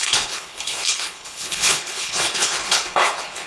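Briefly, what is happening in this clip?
Large chef's knife sawing in repeated strokes through a whole pineapple's tough rind and leafy crown, cutting it in half lengthwise.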